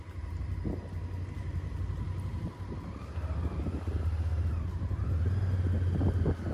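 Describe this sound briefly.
Motorhome's engine and road noise heard from inside the cab while driving.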